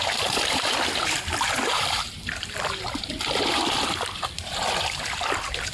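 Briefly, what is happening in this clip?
Hands splashing and sloshing in shallow, weedy floodwater while grabbing at a catfish, with repeated uneven splashes and trickles of water.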